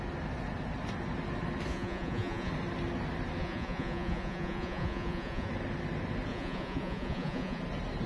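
Steady low rumble of ship's engines and machinery running, with a faint constant hum over it.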